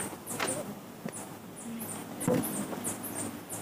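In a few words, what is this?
wildlife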